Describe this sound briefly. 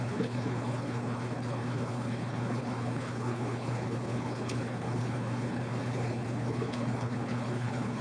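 Steady low hum and hiss of a fish room's running aquarium pumps and aeration, with a few faint clicks of plastic bags and containers being handled.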